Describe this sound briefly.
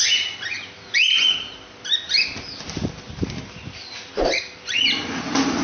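A flock of cockatiels chirping and screeching.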